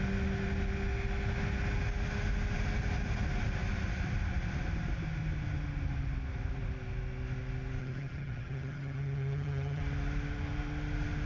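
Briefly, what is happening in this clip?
2005 Yamaha FZ1's inline-four engine breathing through a Dan Moto aftermarket exhaust while being ridden.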